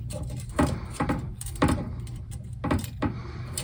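Light, scattered clicks and taps of thin painted metal wind-spinner strips and hardware being handled and fitted together, about five in all, over a steady low hum.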